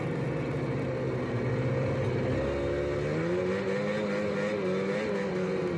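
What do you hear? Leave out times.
Snowmobile engine running under way, its pitch rising and falling over and over with the throttle, climbing sharply several times as the rider opens it up.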